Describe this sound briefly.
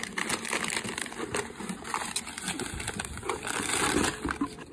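Running water gushing and splashing over greens being rinsed by hand.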